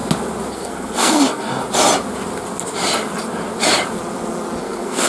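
About five short, breathy puffs of air, roughly a second apart, over a faint hum of honeybees around an open hive.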